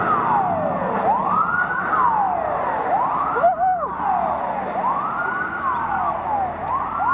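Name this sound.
siren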